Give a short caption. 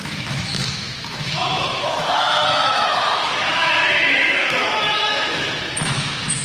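Indistinct voices echoing around a large sports hall, with repeated ball bounces and knocks on the hard floor.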